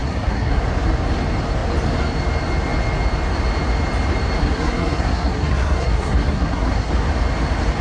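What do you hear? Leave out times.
Freight train locomotives, among them a GE ES44AC diesel-electric, passing with a steady heavy rumble and a thin high whine running through it.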